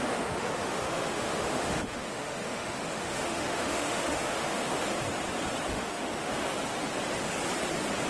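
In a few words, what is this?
ocean surf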